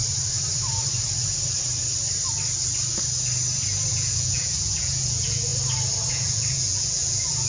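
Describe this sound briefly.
Steady high-pitched drone of an insect chorus over a constant low rumble.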